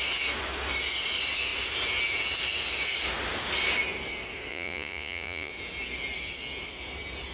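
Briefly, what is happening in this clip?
A loud, high-pitched buzzing hiss in two long stretches, each cutting in and out abruptly, over a faint low rumble.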